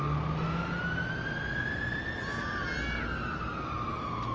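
Emergency vehicle siren wailing, sliding slowly up for about two seconds and back down for about two, over a low engine rumble.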